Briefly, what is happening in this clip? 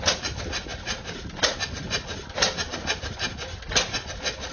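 1908 Madison 1 hp stationary engine running, its valve gear and ignition clicking and knocking in a quick, regular rhythm with heavier knocks among them.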